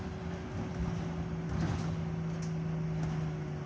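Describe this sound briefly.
Inside a single-deck Alexander Dennis Enviro200 bus with an Allison automatic gearbox in limp mode.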